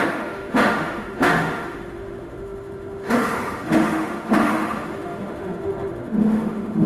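Six knocks on the Tin Man's metal chest in two groups of three, each ringing on briefly with a hollow echo. The hollow ring marks the chest as empty, with no heart inside.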